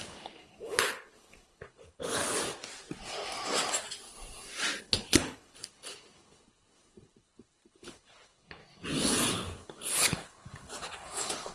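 Pencil scratching along a steel ruler on a painted sheet-metal roofing panel as cutting lines are marked, in several separate strokes, with a sharp click about four and a half seconds in.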